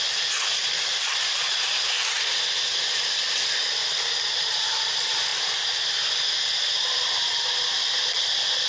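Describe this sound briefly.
Steady high hiss of forest ambience.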